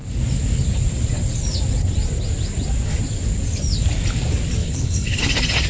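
Outdoor ambience: a steady high-pitched insect drone with a few short, downward-sliding bird chirps, and a dense rapid trill near the end, over a low rumble.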